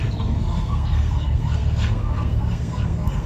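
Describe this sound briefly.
Low steady outdoor rumble on the microphone.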